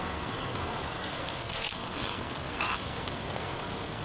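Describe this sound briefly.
Steady low hiss with a few short, scattered clicks and crackles from a small flame burning on freshly lit feather-stick shavings and a knife being set down in dry leaf litter.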